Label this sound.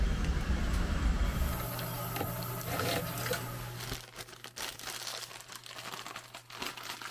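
air handler blower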